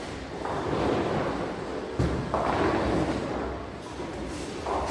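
Bowling ball rolling down a wooden lane and crashing into the pins about two seconds in, followed by the pins clattering. Other lanes' balls and pins keep up a steady din.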